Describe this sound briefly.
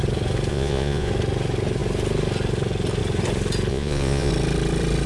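Small ATV engine running steadily at part throttle as the quad rides along a dirt trail.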